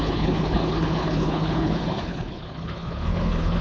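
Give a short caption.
JCB backhoe loader's diesel engine running under load, its pitch rising and falling as the front bucket digs into and lifts soil.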